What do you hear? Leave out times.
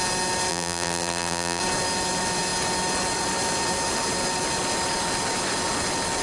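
100cc two-stroke kart engine held at high, nearly steady revs, with strong wind noise over the microphone.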